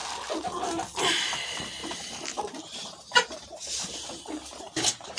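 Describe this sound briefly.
Pelleted chicken fattening feed pattering out of a plastic bag into a round feeder, with sharp taps of chickens pecking at the pellets.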